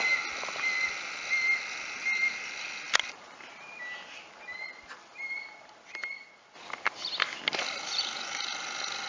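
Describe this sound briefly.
High-pitched chirping animal calls: short rising notes and longer held cries, repeating, with a few sharp clicks in between.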